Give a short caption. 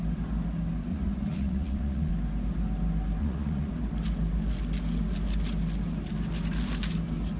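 Rabbit nibbling and rustling fresh leafy greens, with irregular short crunchy clicks, over a steady low hum.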